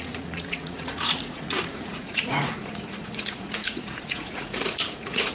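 Eating sounds from several people eating by hand: chewing, lip smacks and small wet mouth clicks, coming irregularly.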